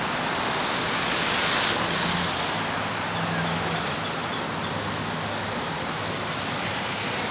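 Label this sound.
traffic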